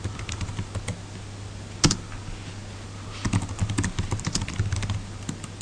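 Typing on a computer keyboard: scattered keystrokes with one louder key strike about two seconds in, then a quicker run of typing from about four seconds on, over a steady low hum.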